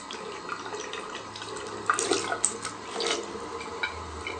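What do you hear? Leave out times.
A thin stream of tap water running steadily into a ceramic bidet bowl, with frequent sharp splashes and drips.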